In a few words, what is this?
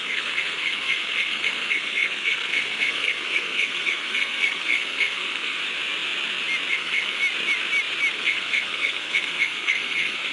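osprey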